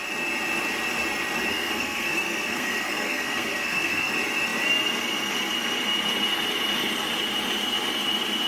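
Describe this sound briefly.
Arno 600 W planetary stand mixer running with a steady high motor whine, its flat beater working mashed potatoes with cream.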